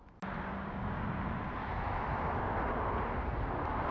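Mountain bike riding downhill: wind rushing over a helmet camera's microphone with rumbling tyre noise, starting suddenly about half a second in and running on steady and loud.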